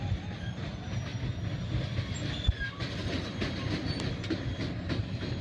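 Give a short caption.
Spinning kiddie carnival ride running, a steady low rumble from its drive machinery, with scattered clicks and brief high squeaks.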